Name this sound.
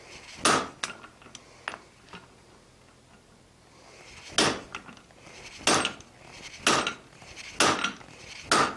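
hammer on anvil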